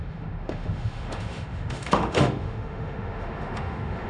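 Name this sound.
impact wrench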